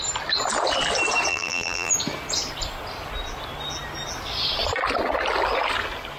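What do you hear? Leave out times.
Canoe paddle strokes in river water.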